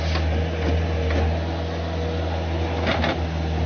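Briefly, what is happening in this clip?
Bobcat S300 skid steer's diesel engine running steadily as the grapple arm carries and positions logs.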